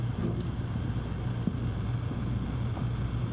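Steady low hum and background noise of a room heard through podium microphones, with a faint click a little under one and a half seconds in.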